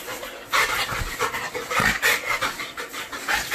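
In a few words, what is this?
dog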